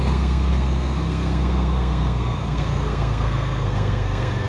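Diesel train engine running steadily under power as the train accelerates out of the station, heard from on board as a loud, even low rumble. A faint thin high whine comes in near the end.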